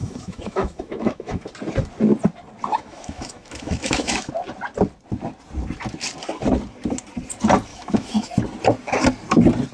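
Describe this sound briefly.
Large cardboard box being opened and handled.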